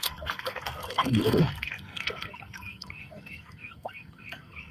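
Fishing reel clicking faintly and evenly, about four clicks a second, from about two seconds in. Before that come a few handling knocks and a brief low sound.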